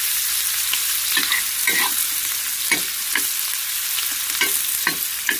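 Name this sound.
frying onions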